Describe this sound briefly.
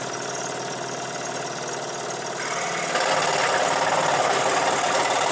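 Scroll saw running steadily as its blade cuts through wood.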